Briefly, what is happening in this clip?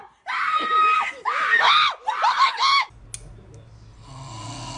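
High-pitched screaming in four short bursts, each a run of rising-and-falling shrieks.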